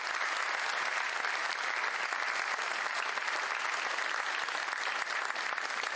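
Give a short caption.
A seated audience applauding steadily with fast, dense hand claps.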